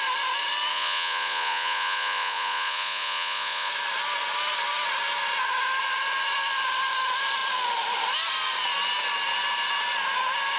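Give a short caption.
Einhell GP-LC 36/35 cordless electric chainsaw, run on two 18 V batteries, cutting steadily through a thick log: an unbroken motor whine with the chain rasping through the wood. Its pitch wavers a little as the cut loads the motor.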